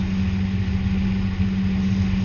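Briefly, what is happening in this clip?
Motorboat engine running under way, heard from on board over the rush of water and wind.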